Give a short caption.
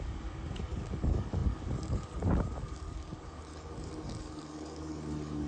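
Walk-behind lawn mower running steadily as it is pushed across the grass, with gusts of wind buffeting the microphone.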